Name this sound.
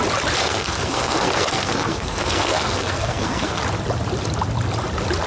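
running water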